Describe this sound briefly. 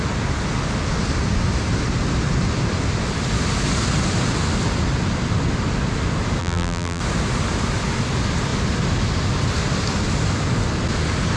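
Ocean surf washing steadily onto a sandy beach, mixed with wind on the microphone.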